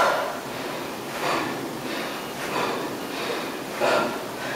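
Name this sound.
breathing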